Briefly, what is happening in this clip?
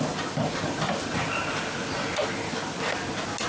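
A golf ball knocked about on a tiled floor by a kitten's paws: scattered sharp clicks and knocks as it strikes the tiles and skirting board, with softer paw scuffling between them.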